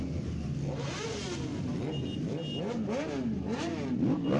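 Superbike engines revved in repeated throttle blips, the pitch swooping up and down many times, quicker and louder in the second half.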